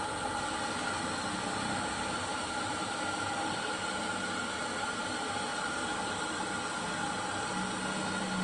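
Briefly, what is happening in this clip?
Steady roar of a gas stove burner under an iron-plate wok that is being heated to burn off its paint coating for seasoning.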